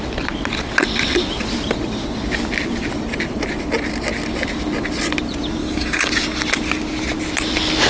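Rustling of a fleece jacket sleeve close to the microphone, with scattered sharp clicks and taps from handling, as a hand reaches into a bait box of maggots. A faint steady low hum comes in about halfway through.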